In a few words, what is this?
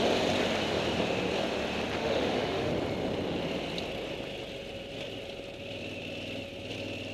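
motorcycle engine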